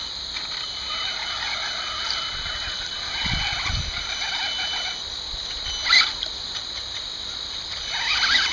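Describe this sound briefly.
Water splashing and sloshing as a Traxxas Summit electric RC crawler churns through a shallow creek, with a steady high tone underneath.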